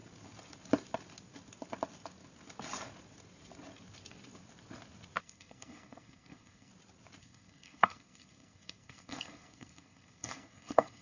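Pieces of gym chalk crunching and crumbling between fingers over a pile of chalk powder: a handful of sharp, crisp cracks, the loudest two late on, with soft powdery rustling between.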